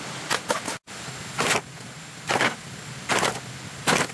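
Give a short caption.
A machete working green bamboo.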